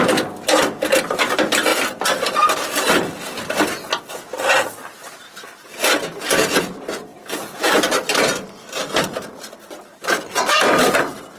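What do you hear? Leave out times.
Irregular scraping, rubbing and knocking of a 1976 Ford F-150's radiator and fan shroud being worked loose and shifted by hand in the engine bay, in bursts with short pauses.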